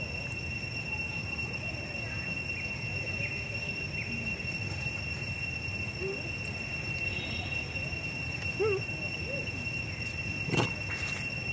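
Steady, high-pitched drone of insects, with a few faint short squeaks and a single sharp click about eleven seconds in.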